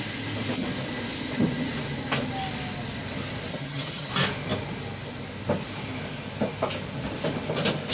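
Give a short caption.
Aoimori 701 series electric train slowing into a station: wheels clicking over rail joints and points, with a falling whine from the motors as it brakes. The running sound grows quieter and the clicks more spaced out as the train nears a stop.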